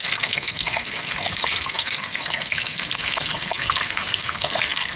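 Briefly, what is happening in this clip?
Water trickling and dripping down a wet rock face, fed by recent heavy rain, with scattered short knocks.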